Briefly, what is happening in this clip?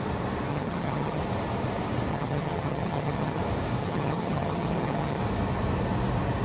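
Steady road and engine noise inside a moving car's cabin.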